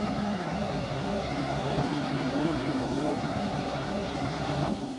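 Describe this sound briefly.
Diesel engine of a JCB backhoe loader running steadily under load, growing louder as the machine drives closer.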